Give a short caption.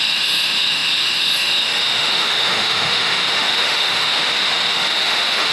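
Night chorus of calling insects: an evenly pulsing high chirp that runs steadily.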